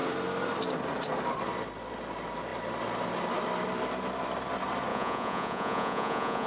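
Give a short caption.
Toyota BJ40 Land Cruiser's diesel engine heard from inside the cab while driving. The engine revs up through the gears.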